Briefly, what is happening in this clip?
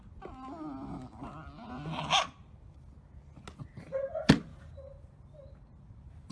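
A blue pit bull–type puppy whining and grumbling in short wavering cries while it noses and shoves a hard round display case, with several sharp knocks.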